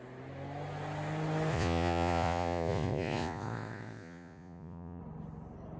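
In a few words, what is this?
rally car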